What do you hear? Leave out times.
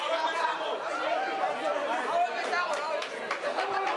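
Crowd chatter: many voices talking over one another at once, steady and loud throughout.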